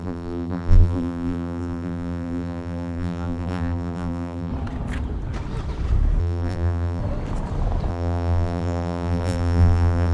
Maybachufer, Berlin, Deutschland - market walk
Soundscapes in the pandemic: walk over Maybachufer market, sunny afternoon in early spring, normally (and as you can hear from the many recordings around) this would be a crowded and lively place. not so now, almost depressed.
(Sony PCM D50, Primo EM172)
24 March 2020